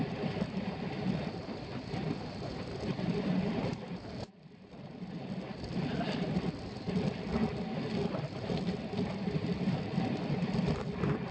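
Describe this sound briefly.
Wind buffeting the microphone of a bicycle-mounted camera at racing speed, mixed with tyre noise on asphalt: a loud, gusty rushing that eases briefly a few times.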